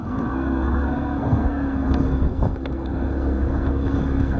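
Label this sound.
boat engine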